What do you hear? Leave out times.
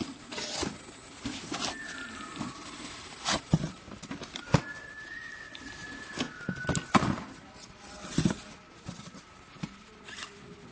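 Bottom labeling machine running: irregular clicks and knocks as cardboard boxes ride the conveyor and labels are applied, over a low hum. A faint high whine comes and goes.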